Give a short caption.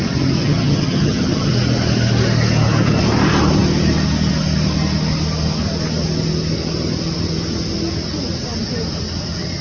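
Motor vehicles passing by over a steady low engine hum.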